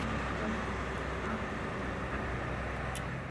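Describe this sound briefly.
Heavy truck sounds.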